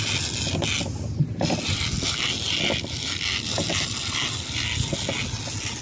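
Steady boat noise at sea, a low hum with wind and water, with scattered light clicks and scrapes from the fishing rod and overhead reel being worked against a hooked fish.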